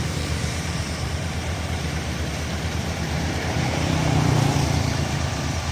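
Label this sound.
combine harvester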